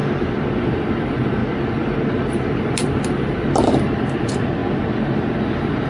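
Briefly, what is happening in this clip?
A steady droning hum runs throughout.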